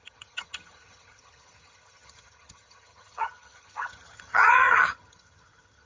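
Xarnego valenciano hunting dogs: two short faint yelps, then about four and a half seconds in one loud, drawn-out bark that rises and falls in pitch.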